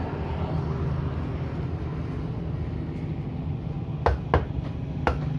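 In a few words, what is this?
knife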